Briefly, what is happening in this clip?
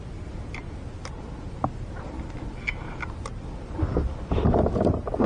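Handling sounds on a sit-on-top kayak on calm water: scattered small clicks and knocks.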